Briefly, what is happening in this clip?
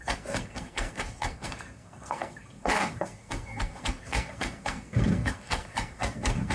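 Kitchen knife chopping on a cutting board, mincing ingredients finely.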